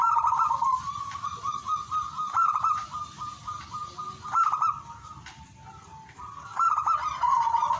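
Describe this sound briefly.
Zebra dove (perkutut) cooing.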